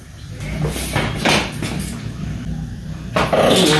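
Light knocks and clicks of a plastic UTV door panel being handled and pressed onto its frame, with a louder, longer sound about three and a half seconds in, over a steady low hum.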